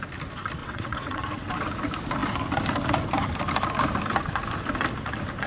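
Harness horses trotting with sulkies: a quick, irregular rattling clatter over a low rumble.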